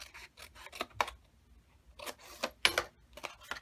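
Scissors cutting through a folded paper envelope: a series of short snips and paper rustles, with a busier run of cuts and handling about two seconds in.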